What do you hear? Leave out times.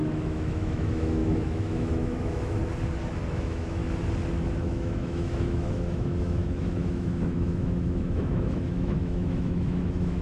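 Small skiff's outboard motor running under way.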